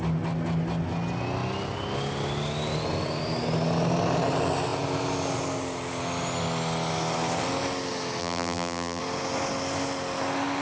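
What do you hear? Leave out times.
Pro Stock pulling tractor's turbocharged diesel engine running flat out under load as it pulls the sled.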